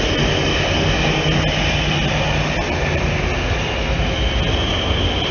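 DE 520 diesel-electric locomotive passing at the head of a freight train. Its diesel engine runs with a steady low drone, with a steady high whine above it.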